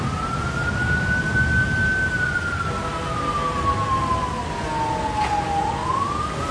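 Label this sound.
siren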